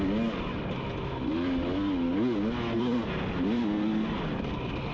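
Dirt bike engine revving up and down as the throttle is worked while riding, its pitch rising and falling every second or so, with brief drops in between, over a constant rushing noise.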